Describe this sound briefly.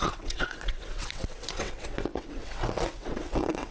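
Ice chunks being bitten and chewed, close to the microphone: a dense run of sharp, crackly crunches that goes on without a break.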